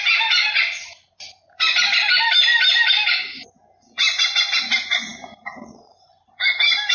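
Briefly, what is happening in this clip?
Hornbills calling.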